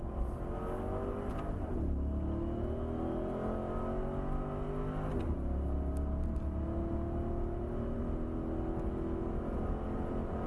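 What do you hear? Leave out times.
Dodge Charger's V8 engine heard from inside the car at speed on track.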